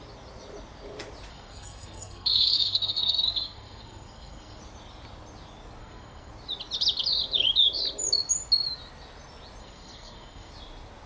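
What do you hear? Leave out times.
A small bird singing faintly.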